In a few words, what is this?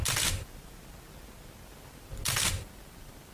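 camera shutter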